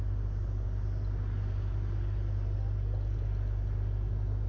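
Steady, loud outdoor rumble with an even hiss over it, unbroken and without distinct events.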